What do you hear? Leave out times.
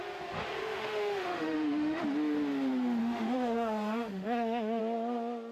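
Small race car's engine at high revs.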